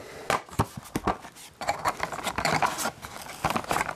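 Cardboard toy box being opened by hand: a few sharp clicks as the flaps and tabs are worked loose, then rustling and crinkling of the cardboard and plastic insert from about two seconds in.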